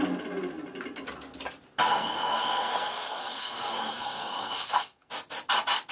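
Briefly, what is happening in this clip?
Wood lathe motor running with a steady hum while a gouge cuts the spinning ash blank with a rasping hiss.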